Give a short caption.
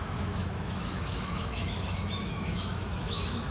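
Small birds chirping: scattered short high chirps.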